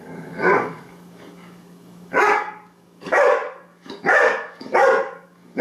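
Yellow Labrador retriever barking: a softer opening woof, then five sharp barks about a second apart and a short yip near the end.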